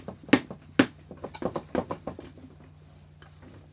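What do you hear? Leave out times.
A whiteboard being wiped clean with an eraser: irregular rubbing strokes and sharp knocks against the board, over a steady low hum.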